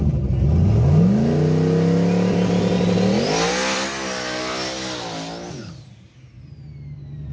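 Turbocharged fourth-generation Chevrolet Camaro engine idling, then revving up in two steps to high rpm and held there with a hiss as it spins its rear tyres in a burnout. The sound drops away about five and a half seconds in, leaving a thin falling whine, before an engine idles again near the end.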